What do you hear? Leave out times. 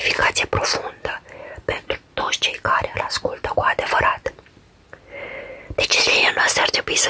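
A woman reading aloud in a hoarse whisper, her voice reduced by severe laryngitis.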